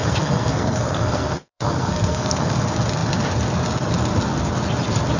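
Pork loin chops sizzling faintly on a grill grate over charcoal: a steady soft hiss with small scattered crackles. The sound cuts out completely for a moment about one and a half seconds in.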